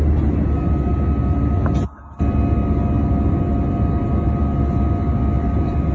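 Jet airliner cabin noise during climb-out, heard from a window seat beside the turbofan engine: a loud, steady rumble with a faint steady whine over it. The sound drops away briefly about two seconds in.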